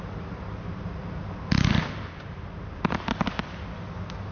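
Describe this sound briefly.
Low-noise wedding fireworks display.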